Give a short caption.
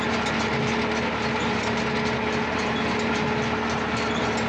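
Rakovica 60 tractor's diesel engine running steadily under load while it pulls and drives an International B-43 small square baler picking up and baling hay.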